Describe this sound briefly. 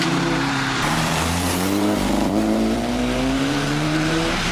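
Modified cars accelerating away one after another on a wet road, each engine revving up and dropping back through gear changes, with tyre noise from the wet surface.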